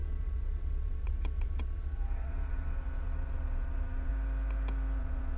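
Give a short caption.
Computer mouse clicks, about a dozen in small quick runs, over a steady low electrical hum.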